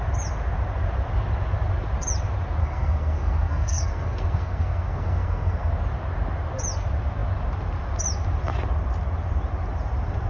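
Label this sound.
bird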